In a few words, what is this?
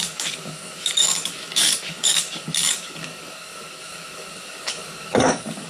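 ratchet wrench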